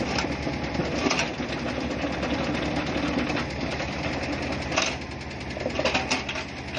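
Yanmar mini excavator's small diesel engine running steadily as the machine works and slews, with several sharp knocks and clanks from the machine scattered through.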